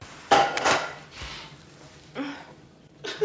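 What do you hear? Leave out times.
A woman gagging and gasping into a napkin as she forces down a mouthful of raw tomato, with a man chuckling.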